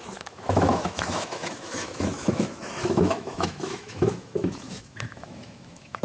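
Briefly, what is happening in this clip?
Indistinct low male voice in short stretches.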